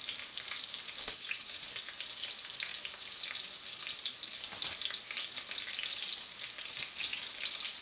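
Sofrito of sweet pepper, onion and tomato frying in oil in a pot: a steady sizzle with two sharper clicks, about a second and about four and a half seconds in.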